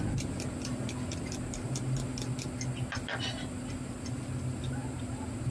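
Ratcheting hand screwdriver clicking fast and evenly, about five clicks a second, for the first three and a half seconds, with two louder clicks just after three seconds; a faint steady hum runs underneath.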